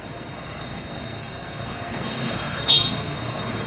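Steady background hum of road traffic, swelling a little past the middle, with one short, sharp high-pitched sound about three seconds in.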